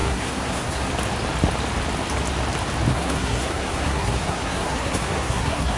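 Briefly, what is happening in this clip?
Steady rain-like hiss with scattered faint ticks and a few sharper clicks.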